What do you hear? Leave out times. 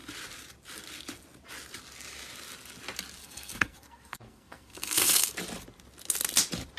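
Hands squeezing and kneading slime, giving fast wet pops and crackles.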